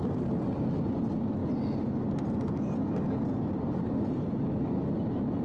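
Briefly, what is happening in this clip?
Inside the cabin of an airliner on its landing roll.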